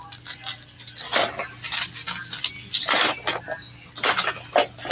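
Slime containers clicking and knocking together as they are handled and packed, a series of scattered short clacks.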